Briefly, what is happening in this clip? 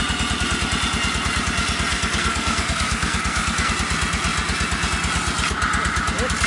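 Engine-driven vertical band sawmill sawing a teak log lengthwise.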